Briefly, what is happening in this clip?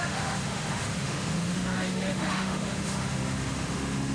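Engine of an open-sided park tour bus running as it drives, a steady low drone whose pitch shifts up and down a few times. Voices of passengers are heard over it now and then.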